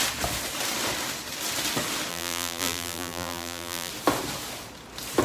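Crumpled packing wrap rustling and crinkling as hands dig through a cardboard shipping box, with two sharp knocks a little past halfway.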